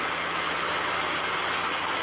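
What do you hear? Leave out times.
Steady vehicle and road noise picked up by a dashcam: a low engine-like hum under an even hiss, with faint scattered ticks.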